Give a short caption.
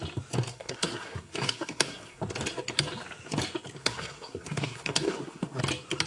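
Hand-lever bucket pump worked stroke after stroke, clicking and knocking on each stroke as it pumps oil through a hose into a gearbox, refilling it after a drain and flush.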